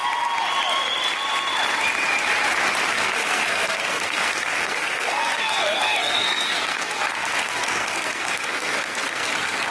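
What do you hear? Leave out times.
Audience applauding steadily, with scattered shouts and whoops from the crowd in the first part.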